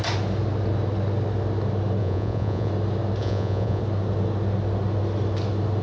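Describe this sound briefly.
Steady low hum with a few higher overtones and no change in level.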